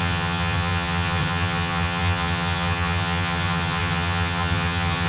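Makita MAC100Q Quiet Series air compressor running steadily with a fast, even low pulse, its motor pumping up the tank toward its shut-off pressure of about 135 PSI.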